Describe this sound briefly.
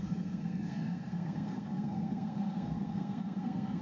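Waste-oil foundry furnace running: its blower fan forcing air into the burner and the flame burning, a loud, steady, unbroken noise.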